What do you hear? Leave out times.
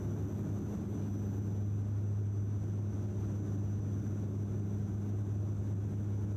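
Cabin drone of a DHC-8-400 (Q400) turboprop on final approach: its PW150A engines and six-bladed propellers make a steady deep hum, with a thin high whine above it.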